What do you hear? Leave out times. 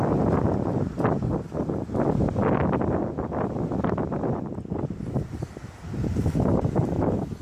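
Wind buffeting a mobile phone's microphone in uneven gusts, a low rumbling noise that swells and drops.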